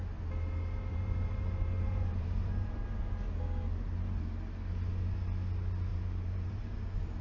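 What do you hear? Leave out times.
Steady low rumble of road vehicles.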